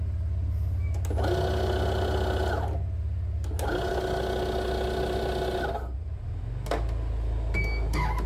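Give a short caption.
CNY portable embroidery machine running with a low hum: a long beep, a short button beep.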